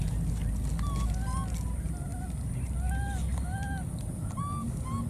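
Baby macaque crying in a series of about eight short, high calls, each rising and falling in pitch, over a steady low background rumble.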